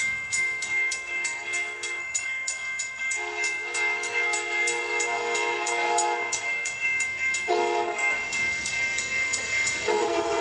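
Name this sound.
train horn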